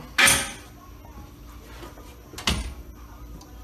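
Two sharp metallic clanks from hand tools being handled under a car, each with a short ring. The first, about half a second in, is the loudest; the second, softer one comes a little before three seconds.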